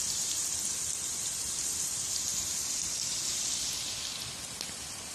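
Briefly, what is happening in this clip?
Ground beef sizzling in a cast-iron Dutch oven.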